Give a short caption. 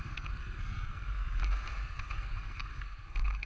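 Quad (ATV) engine running under wind rumble on an onboard camera.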